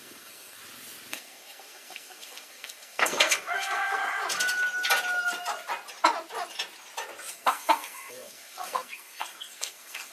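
Chickens clucking and calling, starting suddenly about two and a half seconds in, with a held call in the middle and many short sharp clicks and knocks among the clucks.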